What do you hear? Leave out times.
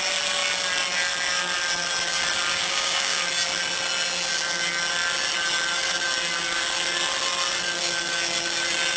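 Angle grinder with a thin metal cutting disc running at a steady high whine as it cuts along a circle through an aluminium panel, with a rough cutting hiss over the motor.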